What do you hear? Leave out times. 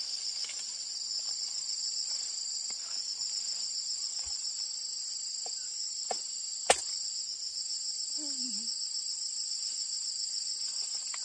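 Steady chorus of insects, a shrill high drone that pulses rapidly.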